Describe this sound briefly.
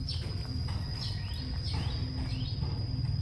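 A cat eating soft wet rice.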